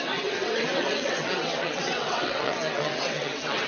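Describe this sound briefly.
Many students talking at once in a lecture hall: a steady babble of overlapping voices with no single speaker standing out.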